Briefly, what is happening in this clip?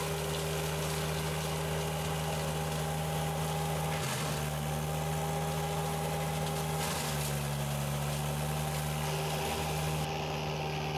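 Berti E-Trail remote-controlled tracked flail mulcher running with a steady engine drone. The pitch and tone shift suddenly a few times where the footage cuts between shots.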